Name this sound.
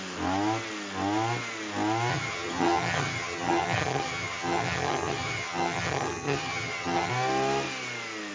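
brush cutter engine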